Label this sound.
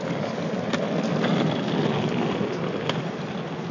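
vehicle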